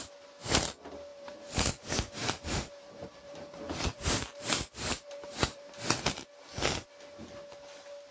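MIG welder laying a quick series of short tack welds on steel body panel. Each tack is a brief crackling burst, about fifteen in all, roughly two a second, with short gaps between.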